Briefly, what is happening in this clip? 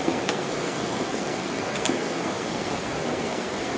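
A few sparse, faint clicks of a computer mouse and keyboard over a low steady hiss.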